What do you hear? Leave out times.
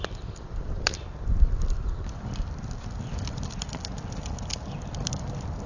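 Wood fire burning in a folding stainless steel fire pit: scattered sharp crackles and pops from the burning firewood over a steady low rumble.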